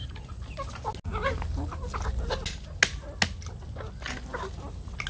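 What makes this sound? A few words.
chickens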